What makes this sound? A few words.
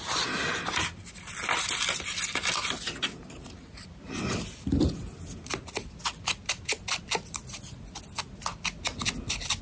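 paper tearing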